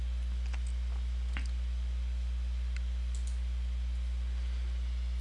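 Steady low electrical hum with about five faint computer-mouse clicks scattered through it.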